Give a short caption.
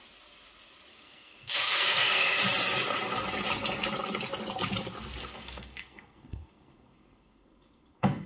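Boiled potatoes and carrots with their cooking water poured from a pot into a steel pan of fried onions.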